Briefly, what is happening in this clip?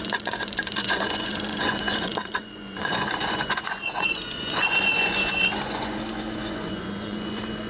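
Radio-controlled scale Hitachi 870 excavator.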